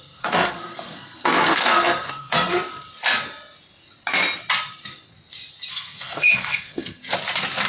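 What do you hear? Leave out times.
Homemade hand-cranked three-roll sheet-metal roller bending a 3 mm steel flat bar into a ring: irregular metal clanks and clinks from the crank, gears and rollers.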